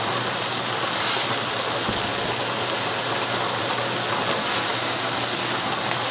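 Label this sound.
frying food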